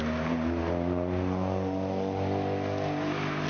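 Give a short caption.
Motor vehicle engine accelerating.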